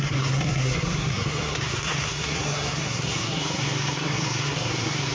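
A motor vehicle's engine running steadily while driving along a road, with road and wind noise; it eases slightly about one and a half seconds in.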